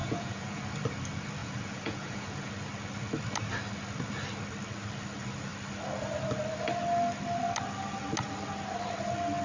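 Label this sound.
computer mouse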